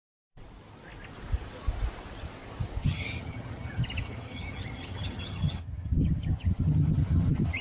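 Crickets trilling steadily, starting abruptly just under half a second in, with a few short bird chirps over them. Low thuds and rumble grow stronger in the second half.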